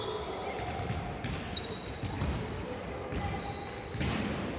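A basketball bouncing on a hardwood court, several separate thuds, with short high sneaker squeaks on the floor and players' voices in the background.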